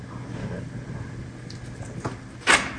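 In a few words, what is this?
kitten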